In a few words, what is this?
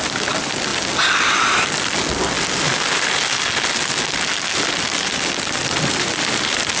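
background noise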